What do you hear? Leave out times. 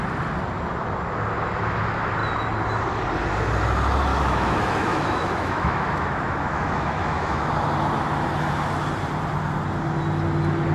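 Steady road traffic noise, a continuous rush of passing vehicles.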